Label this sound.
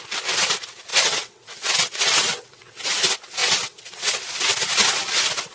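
newspaper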